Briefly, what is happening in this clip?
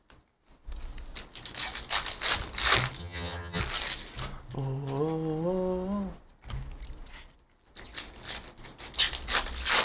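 Topps Chrome trading cards and their foil pack wrapper being handled: crinkling, rustling and the slide of glossy cards as a pack is worked open and flipped through, in quick runs of rustle.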